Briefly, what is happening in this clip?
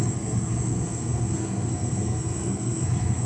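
Mercedes-Benz Actros 1853 truck's diesel engine running steadily under cruise with road noise, a constant low drone that holds the same pitch throughout, over a faint high whine.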